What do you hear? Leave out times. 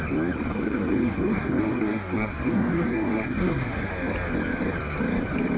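Yamaha YZ125 two-stroke dirt bike engine revving up and down over rough ground.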